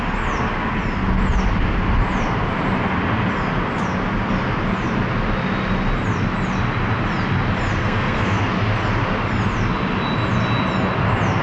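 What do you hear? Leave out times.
Outdoor town ambience: a steady low hum of distant road traffic, with wind buffeting the microphone in gusts.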